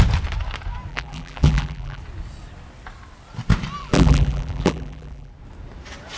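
Aerial fireworks shells bursting overhead: five sharp booms, two of them close together about three and a half seconds in, the loudest trailing off in echo.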